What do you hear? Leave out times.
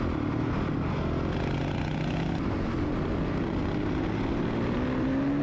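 Honda CRF450RL's single-cylinder four-stroke engine running hard on a gravel trail, its pitch climbing and dropping several times as it accelerates and shifts gears, over a steady rush of wind noise.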